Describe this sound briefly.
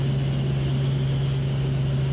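Helicopter in flight heard from inside the cabin: a loud, steady drone with a strong low hum and a faint high whine above it.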